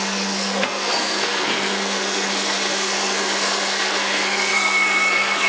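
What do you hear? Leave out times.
Machinery running steadily with a low hum and a constant hiss.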